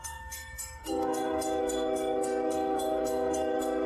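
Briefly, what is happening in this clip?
Mechanical crossing bell ringing steadily as a diesel freight led by two GE ES44DC locomotives sounds its multi-note air horn for the crossing.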